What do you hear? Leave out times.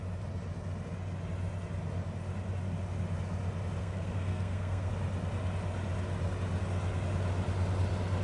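Worldstar WS7.0 rice combine harvester running steadily while harvesting, with a constant low engine hum.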